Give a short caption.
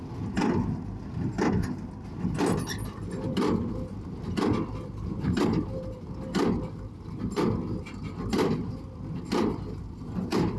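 Tractor-drawn small square baler at work, pressing alfalfa into bales.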